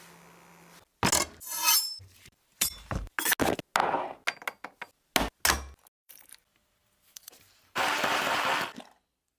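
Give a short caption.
Kitchen utensils clinking, scraping and stirring in glass bowls, heard as a string of short separate sounds.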